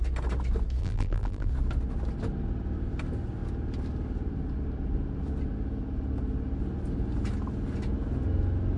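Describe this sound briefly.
Jeep Gladiator Rubicon crawling along a rough wooded trail: a steady low engine and tyre rumble with many sharp clicks and knocks over the first two-thirds, settling into a steadier engine note later on.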